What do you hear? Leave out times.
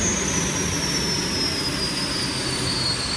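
Twin Lycoming T53 gas turbines of a racing catamaran running, a high whine over a dense rumble.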